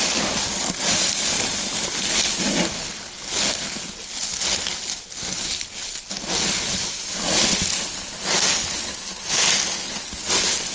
Sound effects > Human sounds and actions
Walking on Grass 2
recorded on a Zoom H2n
Walking, feet, grass